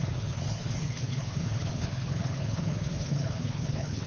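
Steady low rumble of an engine running, with a faint thin tone partway through.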